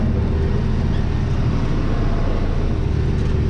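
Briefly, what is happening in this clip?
Truck's diesel engine running steadily as the truck drives, its pitch shifting slowly with the road.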